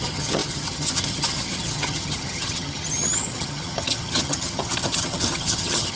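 Scattered soft thumps and knocks, coming more often in the last couple of seconds: a freshly shot wild turkey flapping its wings as the hunter picks it up.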